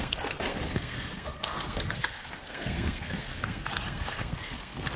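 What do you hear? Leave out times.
Enduro motorcycle engine running as it is ridden, its loudness rising and falling, with wind noise on the microphone.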